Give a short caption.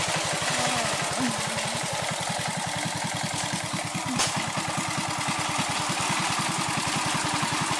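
BCS walk-behind motor mower's engine running steadily under load, with a fast, even rhythm, as its cutter bar mows tall grass.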